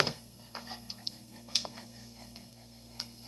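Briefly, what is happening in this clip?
Soft handling noises of plush toys being shifted on a wooden floor: scattered small clicks and rustles.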